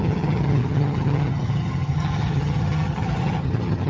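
Demolition derby pickup trucks' engines running loud and steady, revving up near the end.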